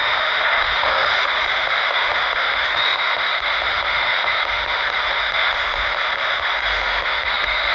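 Radio static from a ghost-hunting spirit box: a steady hiss with faint clicks running through it. It is being listened to for voices answering questions.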